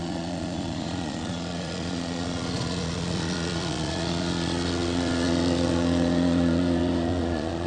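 An engine running steadily with a continuous hum, growing louder about two-thirds of the way through, over a general outdoor hiss.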